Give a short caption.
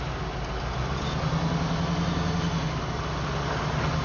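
Heavy diesel engine of earthmoving machinery running under load, its note rising and falling in several long surges.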